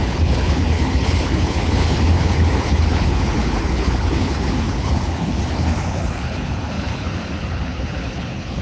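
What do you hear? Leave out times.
CSX freight train's multi-level autorack cars rolling past close by: a loud, steady rumble of steel wheels on the rails, heaviest in the deep low end.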